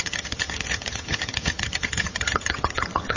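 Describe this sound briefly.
ASMR mouth sounds made right at a small lapel microphone held to the lips.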